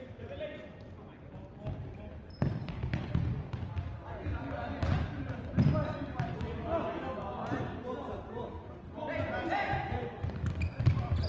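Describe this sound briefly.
Futsal game in a sports hall: players' shouts and calls ring through the hall, mixed with the ball being kicked and bouncing on the wooden floor.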